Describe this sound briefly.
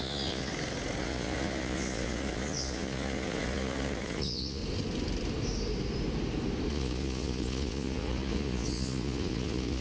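Onboard sound of a go-kart lapping an indoor track: its engine running hard close to the microphone, with short falling tyre squeals in the corners several times.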